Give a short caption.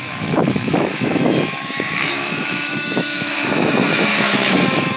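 Align T-Rex 700N nitro RC helicopter flying aerobatics: its two-stroke glow engine and rotors whine, the pitch rising and falling as the throttle and load change. Loud rushing swells come and go several times.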